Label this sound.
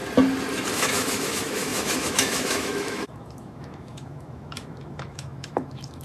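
kitchen utensils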